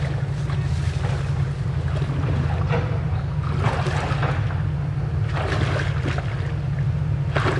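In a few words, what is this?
wading water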